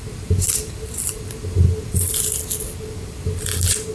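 Orange segment's thin membrane being peeled away from the juicy pulp by hand: about four short, wet tearing sounds, close up.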